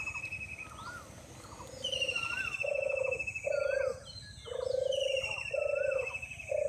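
Repeated animal calls. A long high trill returns about every three seconds, with short rising-and-falling chirps between. From about two and a half seconds in, lower calls come about once a second.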